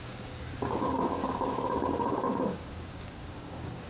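Hookah water bubbling as smoke is drawn through the base. It is a steady gurgle of nearly two seconds, starting about a second in, over a low hum.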